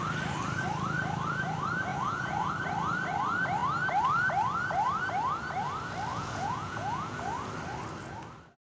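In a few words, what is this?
siren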